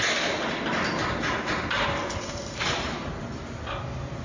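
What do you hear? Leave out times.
Shipyard welding and steel-work noise.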